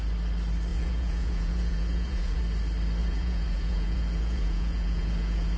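A diesel engine running steadily at idle, a loud, even low rumble that does not change.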